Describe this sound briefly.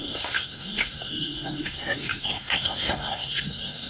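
A person eating pork and rice close to the microphone, chewing with open mouth: wet smacking and about a dozen sharp lip and tongue clicks at irregular intervals.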